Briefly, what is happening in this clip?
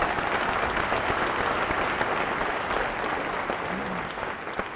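An audience applauding.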